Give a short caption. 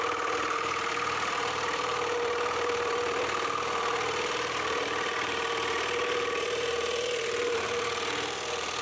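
Axminster Trade scroll saw running, its reciprocating blade cutting through a thick wooden block fed by hand.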